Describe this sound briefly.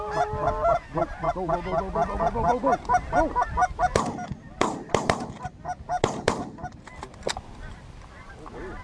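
Geese honking, a long run of short calls one after another.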